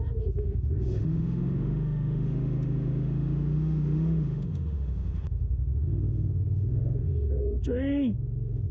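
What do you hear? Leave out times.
Side-by-side UTV engine running on a trail.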